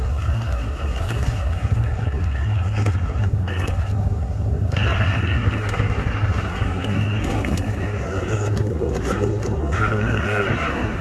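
RC rock crawler's electric motor and geared transmission whining as it crawls up a rock, the whine dropping out briefly a few times, with tyres scraping on rock and gravel and a steady low rumble underneath.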